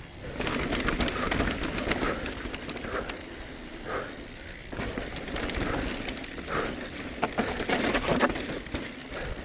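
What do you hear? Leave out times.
Cube Stereo Hybrid 140 SLT electric mountain bike racing down a rocky dirt trail: tyres crunching over dirt and stone, with the chain, suspension and frame clattering and knocking irregularly over the bumps.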